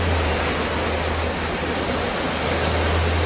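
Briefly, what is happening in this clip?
Atlantic Ocean waves washing, a steady rushing sound that swells and eases slowly.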